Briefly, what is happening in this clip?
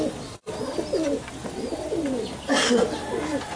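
Domestic breeder pigeons cooing, several birds' low rising-and-falling coos overlapping one after another.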